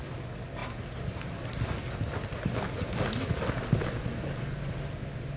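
Reining horse's hoofbeats on arena dirt as it moves off into a lope. The hoofbeats start about half a second in and grow quicker and louder, with the loudest around three and a half seconds in.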